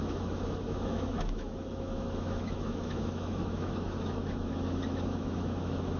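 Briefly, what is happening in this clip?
Hydraulic excavator's diesel engine and hydraulics running steadily, heard from inside the operator's cab while it digs and swings to load a dump truck, with a higher hum that comes and goes.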